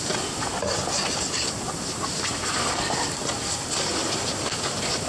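Rustling and scuffing of split-cowhide leather work gloves being handled and pulled onto a hand, with scattered light clicks and taps, the sharpest about four seconds in.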